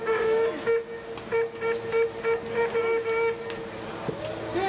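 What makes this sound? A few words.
horn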